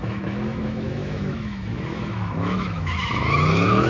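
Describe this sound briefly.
Car engine revving hard, its pitch rising and falling again and again, with tyres squealing.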